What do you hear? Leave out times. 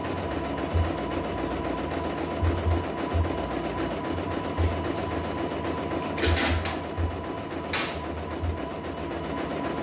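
CNY E900 portable computerized embroidery machine stitching out a test design: its needle mechanism runs steadily and rapidly.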